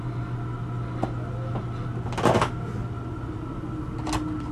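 Room tone: a steady electrical hum, broken by a click about a second in and two short rustles or knocks of handling, the louder one about two and a half seconds in.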